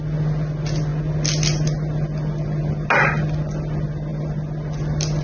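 Wooden spoon scooping soft cornmeal dough out of a glass bowl and setting it on a parchment-lined baking tray: faint scrapes and squishes, with one sharper knock about three seconds in.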